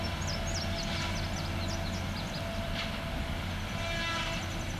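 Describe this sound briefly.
Caterpillar 573C wheeled feller buncher running at work on a tree: a steady diesel drone with a constant whine on top.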